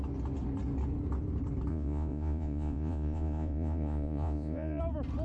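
Drag car engine cranking over steadily on its starter with a spark plug out and a compression gauge threaded into that cylinder, turning over for a compression test on a cylinder suspected of running hot. A voice calls out near the end.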